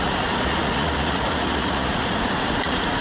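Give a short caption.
Fire engines' diesel engines running: a steady rumble of vehicle noise.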